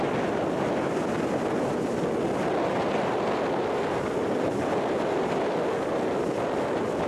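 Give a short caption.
Rough surf breaking and washing up a sandy beach, with strong wind blowing over the microphone: a steady, loud rush that swells gently as each wave breaks.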